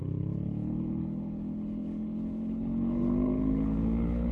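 Honda Rebel 500's parallel-twin engine accelerating hard through one gear, its pitch rising steadily. Near the end an upshift makes the pitch drop suddenly.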